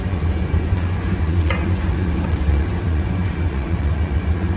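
A steady low rumble of kitchen machinery runs throughout. A metal ladle clinks once against the aluminium soup pot a little under two seconds in.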